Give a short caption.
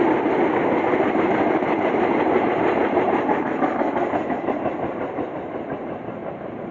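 A passenger train hauled by a CC 203 diesel-electric locomotive passes at speed, with its wheels clattering over the rail joints.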